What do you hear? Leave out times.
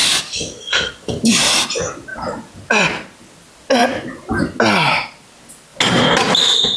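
A man grunting and blowing out hard breaths as he strains through the last reps of a lying hamstring curl. There are short forceful puffs and several groans that fall in pitch.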